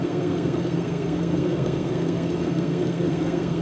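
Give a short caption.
Steady low mechanical hum, like a motor or fan running without change.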